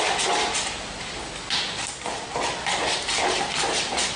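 A spoon stirring a thick honey-and-yogurt mixture in a plastic tub, clicking and scraping against the container in quick, irregular strokes. The strokes ease off for a moment about one and a half seconds in, then pick up again.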